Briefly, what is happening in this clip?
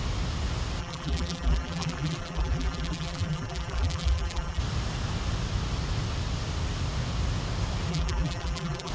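Steady rushing noise with a heavy low rumble, unbroken throughout.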